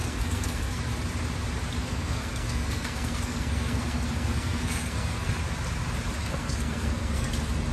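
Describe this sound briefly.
Steady rain falling, with scattered drop ticks over a low rumble.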